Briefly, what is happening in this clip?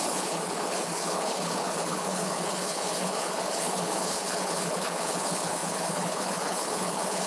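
Diesel injection pump test bench running at a steady speed, driving an Isuzu 4JB1 injection pump under calibration: a constant mechanical whir with a steady hiss from the test nozzles spraying.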